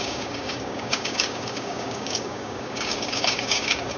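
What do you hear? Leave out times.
Crispy French fried onions shaken out of a can into a ceramic casserole dish: light, dry crackling and rattling as the bits tumble out, in several short flurries.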